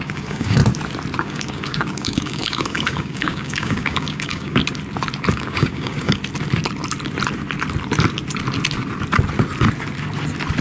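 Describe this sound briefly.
Pembroke Welsh corgi eating soupy food from a bowl, licking and chewing: a fast, irregular run of wet smacks and clicks.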